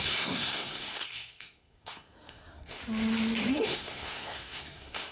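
Small plastic zip-lock bags of diamond-painting resin drills rustling and crinkling as they are handled, in two stretches with a short pause between. About three and a half seconds in, a brief low hum slides upward in pitch.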